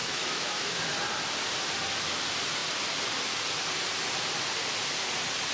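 Tukad Cepung waterfall, a loud, steady rush of falling water.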